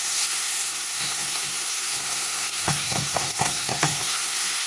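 Chicken tenderloins sizzling in hot oil in a frying pan, a steady hiss, while a slotted spatula scrapes and taps the pan as the pieces are turned, in a quick run of short strokes about three seconds in.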